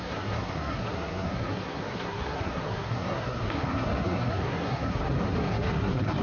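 Hunslet Austerity 0-6-0 saddle tank steam locomotive No. 198 hauling coaches as it approaches, growing steadily louder. A deep rumble builds strongly near the end.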